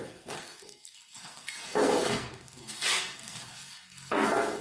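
Foam packing end caps being pulled off a plastic-wrapped inkjet printer: three loud bursts of squeaking foam and crinkling plastic, about a second apart.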